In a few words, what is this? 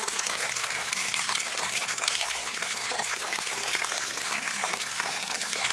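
fountain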